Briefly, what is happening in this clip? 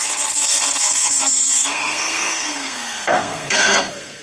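Dremel rotary tool spinning up to a steady whine.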